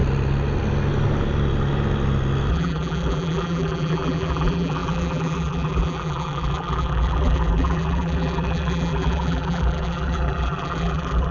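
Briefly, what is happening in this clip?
Compact farm tractor's engine running steadily as it drives through a muddy field.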